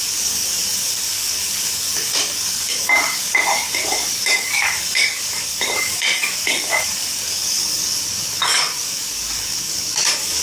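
Rice and vegetables sizzling steadily in a non-stick wok over a high flame, as boiled rice is tipped in and stirred. A plastic spatula scrapes and knocks against the pan in a quick run of strokes, then twice more near the end.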